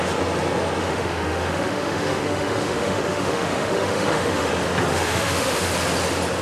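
Hitachi 870 XXL long-reach demolition excavator's diesel engine running steadily under load while its demolition jaws break concrete from the building, with rubble falling and the hiss of a dust-suppression water spray.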